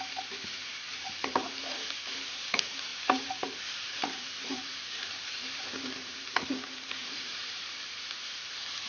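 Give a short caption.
Chicken and vegetables sizzling in hot oil in a wok, stirred with a wooden spatula that scrapes and knocks irregularly against the pan.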